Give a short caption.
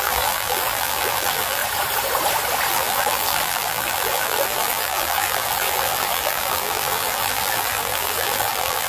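A small, shallow stream flowing and rippling steadily.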